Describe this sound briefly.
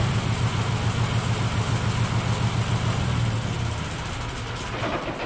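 Small farm tractor's engine running steadily.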